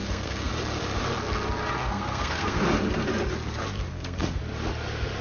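Forestry mulcher head on a Kubota compact track loader shredding brush and saplings: a dense, steady rushing noise as the cutting drum chews through wood.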